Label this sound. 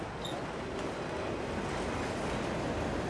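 freight train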